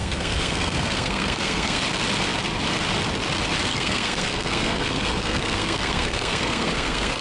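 Steady rain falling on grass, an even hiss with no break.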